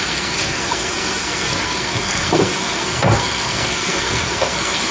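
Steady low hiss with a few knocks of kitchenware being handled at a sink. The sharpest knock comes about three seconds in, with a lighter one just before it and a faint one after.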